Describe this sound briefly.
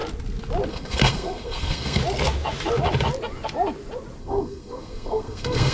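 Chickens clucking in short, repeated calls.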